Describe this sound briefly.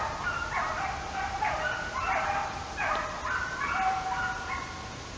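Beagles baying as they run a hare.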